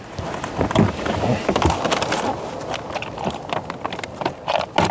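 Rummaging through a tackle box for a lead sinker: scattered clicks and knocks, loudest about a second in and again near the end.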